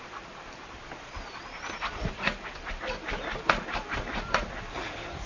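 A dog panting in quick short breaths during rough play, about three or four a second, with a couple of sharper sounds among them.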